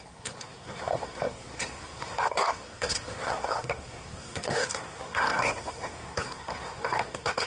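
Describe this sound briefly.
A metal ladle stirring pig intestines and eggplant pieces in an aluminium cooking pot: irregular scrapes and knocks of metal against the pot and the food being turned over.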